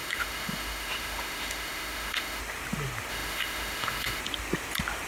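A person chewing a mouthful of freshly picked blueberries close to the microphone, with faint scattered wet mouth clicks, the sharpest about two and four seconds in.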